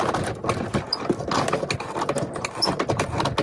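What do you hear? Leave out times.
The Bratz Pad toy elevator's plastic dial being turned, giving a rapid, irregular run of clicks and rattles as the elevator car is wound back down.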